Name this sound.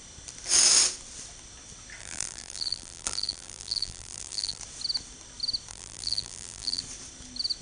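cricket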